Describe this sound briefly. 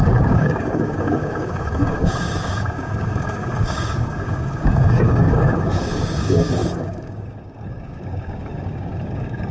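Scuba diver breathing through a regulator underwater: short hissing inhalations alternate with louder bubbling, rumbling exhalations, several breaths in a row, over a faint steady tone.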